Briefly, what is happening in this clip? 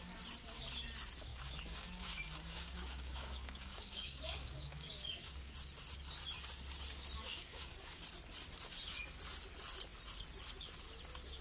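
Baby rabbits nibbling and chewing an apple: a fast, continuous patter of small crunching clicks. Faint wavering calls and short chirps sound in the background.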